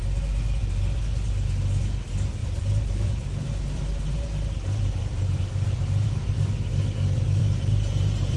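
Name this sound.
truck engine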